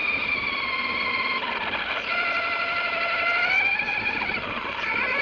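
Whine of the Arrma Big Rock 3S RC truck's sensored brushless motor and drivetrain, its pitch rising and falling with the throttle as the truck drives.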